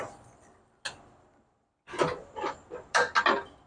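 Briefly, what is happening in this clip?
Scattered metal clicks, knocks and short clatters from the pump tube and lid of a red bucket-type fluid lubricator being handled and fitted back onto its metal bucket.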